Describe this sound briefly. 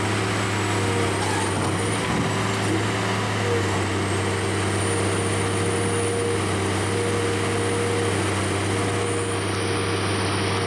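Caterpillar 345B L II hydraulic excavator's diesel engine running steadily under hydraulic load as the machine digs silt and swings its boom, with a thin high whine over the engine.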